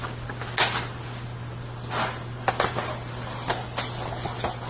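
Sheets of paper being handled between poems: a sharp click about a second in, then a few soft rustles and taps, over a steady low hum.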